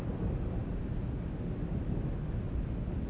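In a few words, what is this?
thunder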